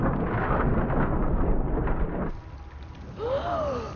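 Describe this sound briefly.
Muffled underwater rumble and churning water.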